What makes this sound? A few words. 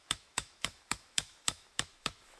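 stake hammering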